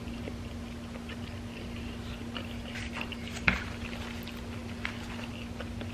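A person chewing a big mouthful of food with faint, scattered clicks, over a steady low hum. There is one sharper click a little past halfway.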